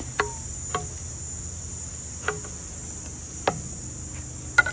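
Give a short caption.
Insects chirring in a steady high drone, with scattered light clicks and knocks and a few brief rustling bursts.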